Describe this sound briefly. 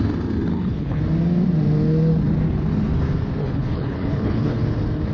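Yamaha YZ125 two-stroke dirt bike engine running and revving up and down under the rider, mixed with the engines of other motorcycles riding alongside. The pitch of several engines rises and falls throughout.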